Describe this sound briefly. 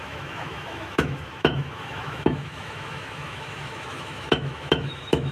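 A large chopping knife striking a wooden log chopping block as chicken is cut into pieces.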